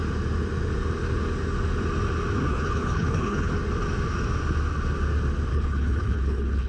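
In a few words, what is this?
ATV engine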